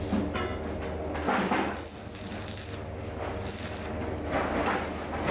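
Electric arc welding on a steel-tube chair frame: several short crackling bursts, each about half a second, as joints are tack-welded. Under them runs a steady electrical hum.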